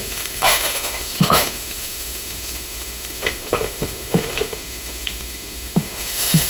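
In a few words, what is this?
frying onion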